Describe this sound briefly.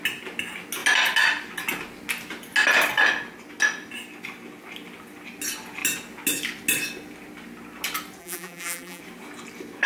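A metal fork and knife clinking and scraping against a ceramic dinner plate while chicken rice is eaten. The strokes come irregularly.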